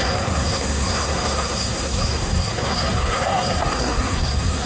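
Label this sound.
cricket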